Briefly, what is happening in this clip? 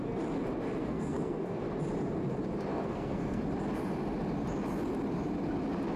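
Inside a 'Jubileinyi' metro car as the train pulls away and accelerates.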